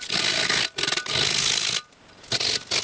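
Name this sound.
file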